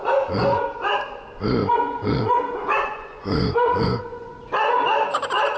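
A medium-sized short-haired dog barking repeatedly, about two barks a second, with a denser run of barking near the end.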